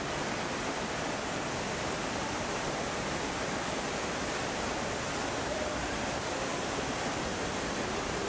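River water rushing over rapids, a steady, unbroken rush.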